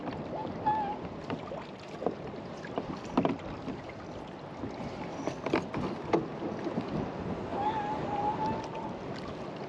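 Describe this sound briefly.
A kayak being handled on the water: paddle strokes splashing, water sloshing against the hull, and irregular knocks and scrapes of paddle and gear on the boat.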